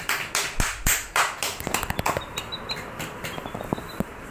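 A small child clapping his hands, quick irregular claps that thin out to a few scattered ones after about two seconds. Faint high peeps of baby chicks come in during the second half.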